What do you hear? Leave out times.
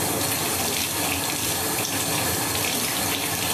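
Kitchen tap running steadily into a stainless-steel sink.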